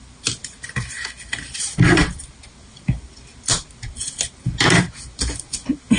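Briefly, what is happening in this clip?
Handling of paper and cardstock: backing liners are peeled off foam adhesive strips and the card layer is shifted on the desk, making a scatter of short scrapes, crinkles and clicks.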